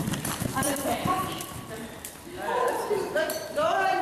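Hoofbeats of a horse on dirt arena footing, passing close by: a quick run of knocks in about the first second. After that a person is talking.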